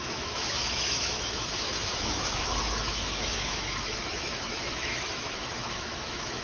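Steady rushing of heavy rain and a swollen, fast-flowing stream in flood, swelling slightly in the middle.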